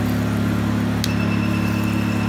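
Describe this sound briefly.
Forimi FMD-II 808 nm diode laser hair removal machine: its cooling system hums steadily, and a rapid high-pitched beeping sounds while the handpiece fires.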